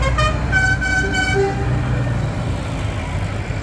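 Tractor engines running steadily as the parade goes by. Over the first two seconds a horn sounds a short tune of several held notes at changing pitches.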